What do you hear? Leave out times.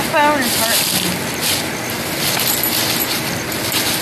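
Dry fallen leaves rustling and crunching in scattered short crackles under a Yorkshire terrier puppy's paws and a person's feet.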